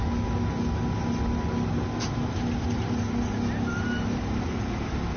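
Tatra T3SUCS tram running, heard from inside the passenger cabin: a steady low rumble with a thin steady hum above it, and one sharp click about two seconds in.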